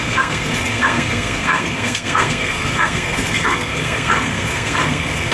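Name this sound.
diesel engine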